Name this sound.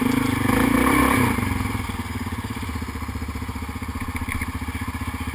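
ATV engine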